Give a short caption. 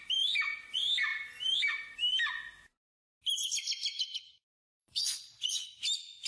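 Bird calls.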